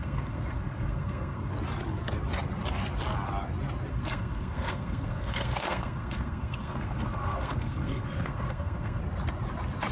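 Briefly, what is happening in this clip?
Plastic-wrapped cardboard blind box being torn open by hand: plastic film crinkling and cardboard tearing, with scattered sharp clicks and knocks as the box is handled, over a steady background hiss.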